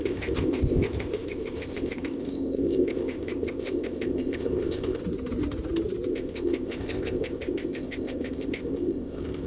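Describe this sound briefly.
Domestic pigeons in a loft cooing together, a steady low cooing throughout.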